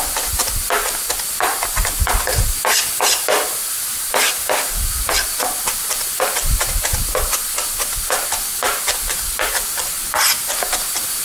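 Kitchen knife mincing red onion on a plastic cutting board: a run of quick, irregular chops, about two or three a second, the blade knocking on the board.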